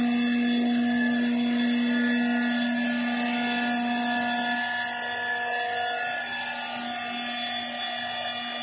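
Infectious-waste bin washing machine running its wash cycle: a steady mechanical whine. It eases off somewhat past the middle and rises again near the end.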